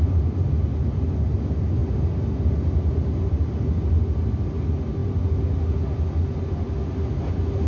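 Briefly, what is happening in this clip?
Cabin noise of a Bombardier CRJ900 at takeoff and initial climb: its rear-mounted General Electric CF34 turbofans at high thrust give a steady low rumble with a held hum above it.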